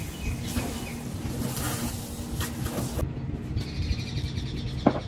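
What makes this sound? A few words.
garden hose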